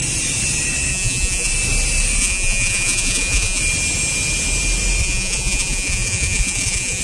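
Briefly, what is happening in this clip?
Steady background of motor-vehicle traffic.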